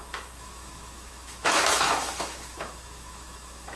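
A metal spoon scooping granulated sugar from a plastic bag: one short rustle and crunch about one and a half seconds in, with a few faint clicks of the spoon.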